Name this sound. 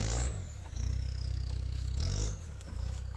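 diesel engine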